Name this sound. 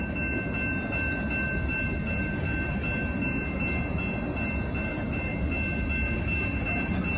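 freight train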